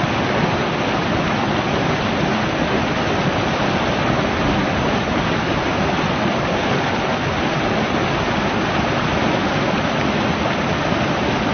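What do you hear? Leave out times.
Water pouring over a small waterfall ledge into churning white water below: a steady rushing that does not change.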